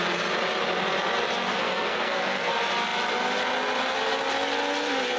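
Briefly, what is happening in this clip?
Several four-cylinder Super Stock dirt-track race cars lapping an oval, their engines overlapping and rising and falling in pitch as they power through the turns and down the straights.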